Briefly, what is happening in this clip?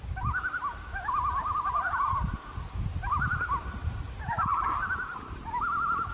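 Several common loons giving overlapping tremolo calls: rapid, quavering, laughing cries repeated throughout at slightly different pitches. The tremolo is the loon's agitated call, given during territorial displays such as the penguin dance.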